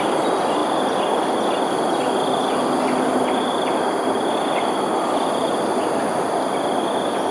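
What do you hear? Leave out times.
Steady chorus of insects, their shrill drones running unbroken, with a few faint, short bird chirps now and then.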